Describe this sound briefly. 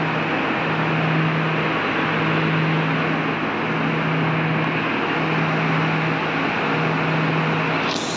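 A ship's machinery din heard on the open deck of a cargo ship under way: a steady rushing noise with a low hum that pulses at a slow, even rate.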